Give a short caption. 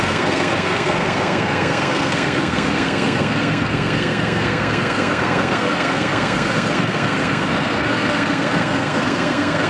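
Caterpillar 329E tracked hydraulic excavator running steadily while it works, moving sand with its arm and bucket.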